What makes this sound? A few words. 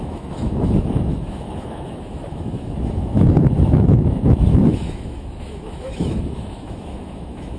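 wind noise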